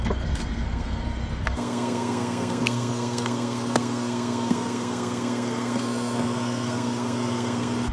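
Electric motors of the BMW 7 Series' power front passenger seat running, driving the seat and headrest back to their normal position. A steady motor hum starts about one and a half seconds in and stops abruptly near the end.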